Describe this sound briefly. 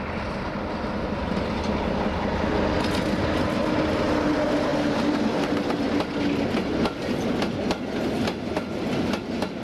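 Electroputere 060-DA (LDE2100) diesel-electric locomotive sounding its horn.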